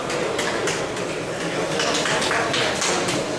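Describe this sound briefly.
Voices calling out in a large, echoing sports hall.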